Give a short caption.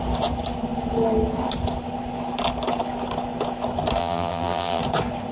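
Scattered clicks, taps and light rattles of an Amstrad CPC464's plastic case and sheet-metal keyboard plate being handled and fitted back together during reassembly.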